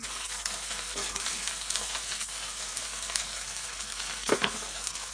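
Bánh xèo batter frying in oil in a nonstick wok: a steady sizzle with fine crackling. About four and a half seconds in there is a brief louder rustle as bean sprouts are dropped onto the crepe.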